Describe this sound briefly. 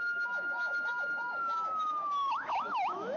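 Ambulance siren.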